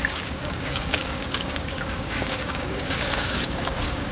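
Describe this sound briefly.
Wet squelching, slaps and clicks of hands rubbing marinade into a rack of raw pork ribs in a pan.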